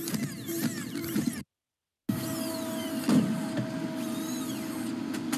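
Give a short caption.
Boston Dynamics Atlas humanoid robot's hydraulic actuators humming and whining as it moves, with three sharp knocks as it handles boxes.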